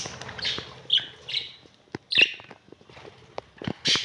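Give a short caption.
A cage of budgerigars chirping and chattering: a run of short, high calls coming at irregular intervals, with a few sharp ticks among them.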